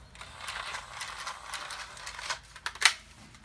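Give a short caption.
Plastic clicks and knocks from a Nerf Rapidstrike blaster and its magazine being handled.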